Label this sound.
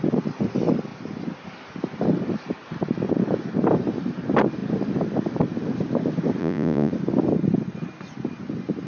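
wind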